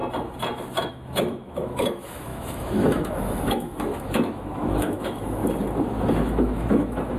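Steel parts of a body-shop frame-straightening tool clanking and knocking as a steel bar is worked into a hole in its support to lock it in place. The knocks and clinks come irregularly, several a second.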